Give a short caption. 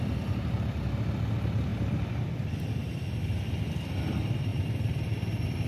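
Motor vehicle engines running steadily, a low even hum.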